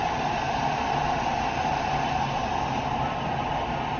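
Steady rushing noise with a constant mid-pitched hum, which the occupant takes to be a toilet flushing in the hotel's plumbing.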